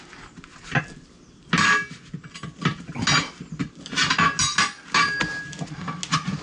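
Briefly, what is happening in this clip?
Steel tire irons and a manual tire changer's mounting bar clanking and scraping against a steel tractor wheel rim as a tire bead is levered on, in irregular clanks and clinks, some coming in quick runs.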